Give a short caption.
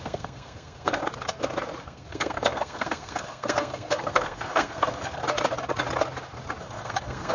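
Plastic garbage bags rustling and crinkling, with recyclables clattering as they are tipped and sorted into plastic bins, in irregular spells with many sharp clicks.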